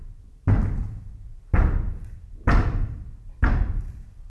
training on stilts in theatrical stage